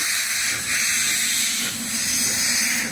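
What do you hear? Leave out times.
US Sugar 148, a 2-8-0 steam locomotive, working with a loud, steady hiss of escaping steam and a regular exhaust beat, its sound shifting as it moves past.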